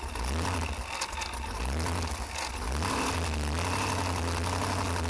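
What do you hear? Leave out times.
Supercharged Ford engine of a blown flat-bottom boat running at low speed.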